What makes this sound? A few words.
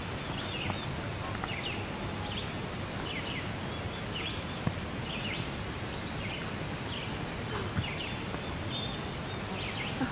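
bird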